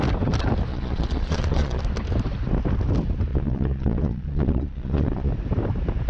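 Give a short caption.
Heavy wind buffeting the microphone of a camera moving with a group of road bikes: a dense, steady low rumble.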